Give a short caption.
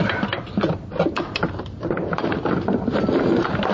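Metal parts of a torn-down cast-iron Kohler K301 engine clinking and clattering as they are handled by hand inside the open crankcase, among loose broken pieces from a thrown connecting rod.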